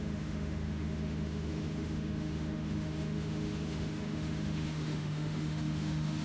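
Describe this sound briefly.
McConnel Robocut remote-controlled tracked flail mower running steadily, its engine and spinning flail head cutting through dead bracken and brambles.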